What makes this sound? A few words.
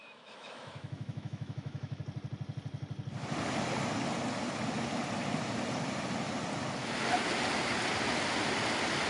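rushing water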